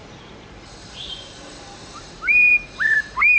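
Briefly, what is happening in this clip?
White-rumped shama singing: a few single whistled notes.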